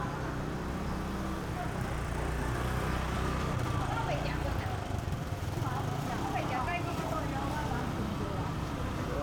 Qingshui St., Tamsui Dist., New Taipei City - Walking through the traditional market
Walking through the traditional market, The traffic sounds
Binaural recordings
Sony PCM D50 + Soundman OKM II
Tamsui District, New Taipei City, Taiwan, April 2012